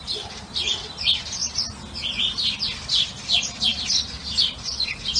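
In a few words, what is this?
bird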